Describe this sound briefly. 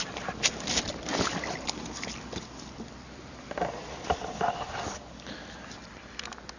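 Boats being pushed off and paddled: irregular knocks and light splashes of oars against the water and the hulls. Faint traffic from a road bridge hums in the background.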